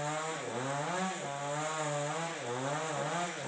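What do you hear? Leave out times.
Two-stroke chainsaw cutting tree limbs.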